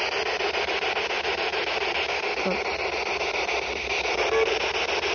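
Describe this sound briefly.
P-SB11 spirit box sweeping through radio stations, its speaker giving out loud, steady static that flickers rapidly as the sweep chops between frequencies, with a couple of brief pitched blips.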